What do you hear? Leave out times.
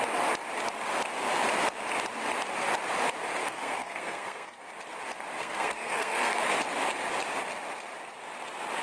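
A crowd applauding.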